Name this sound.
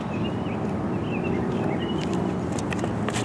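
disc golf basket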